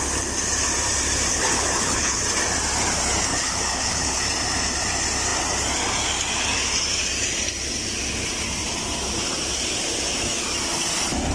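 Tractor-driven threshing machine running steadily while threshing sesame: a constant rushing hiss from the machine over the low hum of the Fiat 480's diesel engine.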